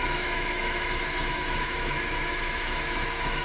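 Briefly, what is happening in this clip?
Wood lathe running steadily with a pen blank spinning between centres.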